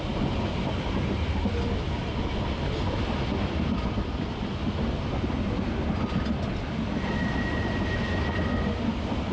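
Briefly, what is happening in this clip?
Manx Electric Railway vintage electric tram running along the narrow-gauge line, a steady rumble of wheels on rail heard from on board.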